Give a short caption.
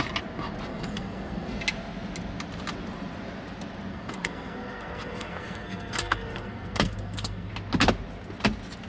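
Plastic center-console trim panels and a pry tool clicking and knocking as the trim is worked loose to reach the All Terrain control module.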